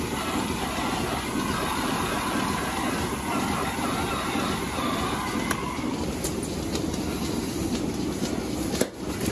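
Steady mechanical rumble and hiss of milking-parlour equipment running, with metal clicks and clanks as milking clusters are handled and one sharp knock about eight and a half seconds in.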